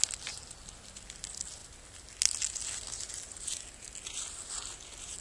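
Clear plastic grafting tape being peeled and unwound from a graft: faint crinkling and crackling, with a sharper crackle about two and a half seconds in followed by a couple of seconds of rustling.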